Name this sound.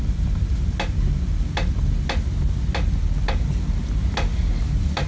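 clicks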